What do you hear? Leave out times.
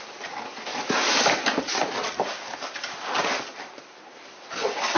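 Cardboard shipping box being opened and handled, with irregular rustling, scraping and crinkling of cardboard and packing in uneven bursts with short pauses.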